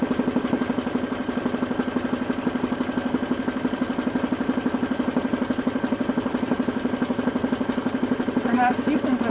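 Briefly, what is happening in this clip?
Home sewing machine running fast for free-motion embroidery: a steady motor hum with a rapid needle rhythm.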